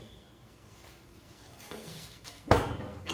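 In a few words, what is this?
metal toy parts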